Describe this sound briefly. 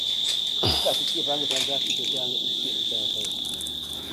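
Crickets trilling in one steady high-pitched drone.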